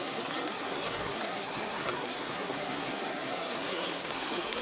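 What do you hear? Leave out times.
Steady rush of a shallow, rocky river flowing over stones.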